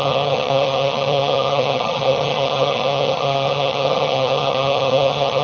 Court-St.-Étienne, Belgique - Gas treatment
This plant is a place where odour is added to the gas. Normally, the gas has no special odour ; to be detected by people in case of emergency, an odour is artificially added. The sound is a very high pressure gas pipe.
Court-St.-Étienne, Belgium